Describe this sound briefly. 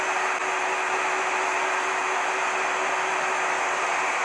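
Milwaukee portable band saw on a stand, running and cutting a small metal bracket piece.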